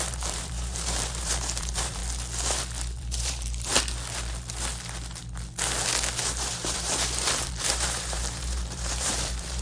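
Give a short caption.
Clear plastic garment bags crinkling and rustling almost without pause as packaged clothes are handled and unwrapped, with many small sharp crackles. A steady low hum runs underneath.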